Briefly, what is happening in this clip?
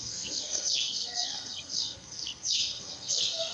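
A bird chirping faintly.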